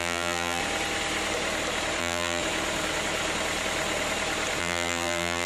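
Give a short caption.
Sawmill band saws running steadily while teak wood is cut: a constant, loud machine drone with no distinct events.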